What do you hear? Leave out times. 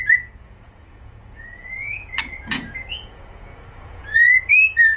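White-rumped shama singing.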